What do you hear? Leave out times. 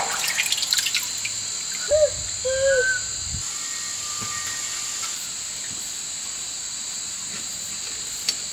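Steady insect chorus, a high even trill.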